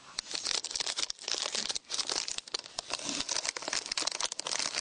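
Doritos chip bag crinkling and crackling as it is handled right at the microphone, a dense run of sharp plastic crackles.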